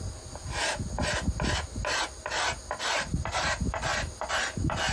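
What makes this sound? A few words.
card scraper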